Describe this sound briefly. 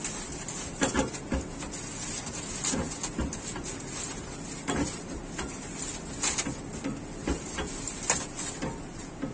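Irregular knocks and clicks of branch pipes being fitted and tightened onto a cooling tower's sprinkler hub assembly, over a steady background noise.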